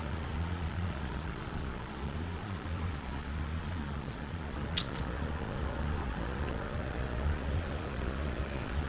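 Steady city road traffic, a continuous low rumble of passing cars and buses, with two brief high squeaks about halfway through.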